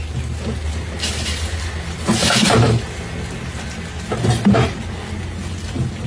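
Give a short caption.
Mice scrabbling about a glass tank trap with a wire-mesh lid.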